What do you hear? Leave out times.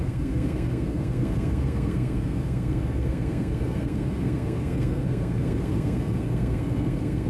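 Steady low rumble of a Boeing 757-200 heard inside the passenger cabin: engine and airflow noise.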